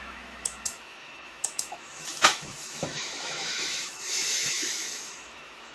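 A few sharp computer-mouse clicks, the loudest about two seconds in, followed by two soft hissing sounds of about a second each.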